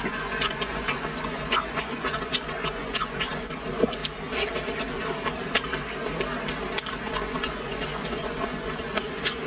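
Close-miked chewing of crispy fried five-spice rolls wrapped in bean-curd skin: many small irregular crackles and wet mouth clicks over a steady low hum.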